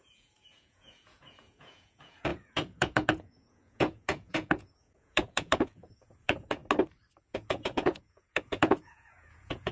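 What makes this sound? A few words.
chisel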